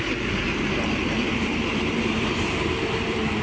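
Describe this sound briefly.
Diesel engine of a large coach bus running as the bus drives slowly past and pulls away.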